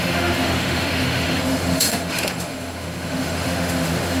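Steady fan-like hum in the kitchen, with a spoon clinking sharply against the cooking pot about one and a half seconds in, then once more lightly.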